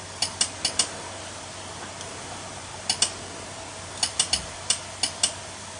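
Computer mouse buttons clicking, about a dozen crisp clicks in short runs of two or three, as the on-screen pan-tilt controls are worked. A faint steady hum runs underneath.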